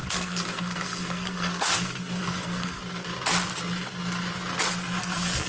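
A cement mixer running steadily in the background, with four sharp snaps about one to one and a half seconds apart as dried, cracked clay crust is broken and peeled up by hand.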